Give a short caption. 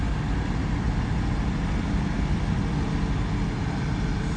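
Heavy diesel earthmoving machinery running steadily under load, a deep engine rumble.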